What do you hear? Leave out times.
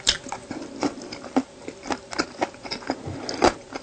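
Close-miked chewing and crunching of spicy squid and cubed radish kimchi, with many sharp crisp crunches and wet mouth clicks.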